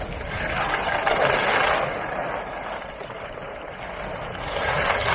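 Rushing noise of skiing downhill, a hiss of skis over snow mixed with wind on the microphone, swelling about a second in and again near the end.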